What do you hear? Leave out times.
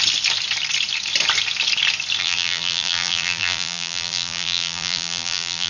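Kabocha pumpkin slices sizzling and crackling in shallow oil in a frying pan.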